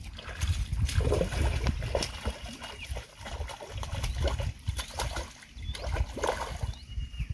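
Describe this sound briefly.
A hooked rohu thrashing and splashing at the water's surface as it is played in on a long rod, in uneven surges with a few sharp slaps.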